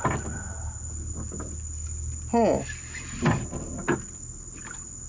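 Steady high-pitched drone of insects in the waterside vegetation, with a few short sharp knocks and a brief falling pitched sound about two seconds in, the loudest moment, as a spinning rod and reel are handled.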